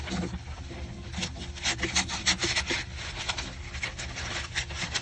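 Scissors cutting through a sheet of wrapping paper, with the paper crackling and rustling irregularly as it is handled and sliced.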